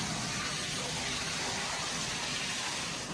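Water running in a steady hiss, as from a tap or shower pouring into the bath. It starts about a third of half a second in and eases off near the end.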